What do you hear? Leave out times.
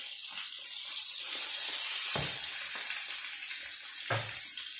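Pigeons and meat sizzling as they brown in a frying pan, a steady hiss with scattered clicks and knocks as tongs turn the pieces.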